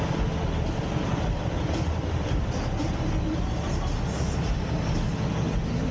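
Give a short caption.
Semi truck's diesel engine running steadily, a loud constant low drone, as the tractor-trailer rolls slowly past.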